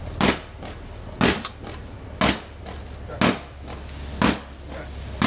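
Fireworks fired in sequence from the suspension bridge: a sharp bang about once a second, six in all.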